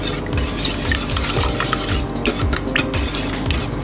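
Wire whisk beating lemon juice, eggs and sugar in a stainless steel saucepan, its wires swishing and clicking against the pan at about three or four strokes a second.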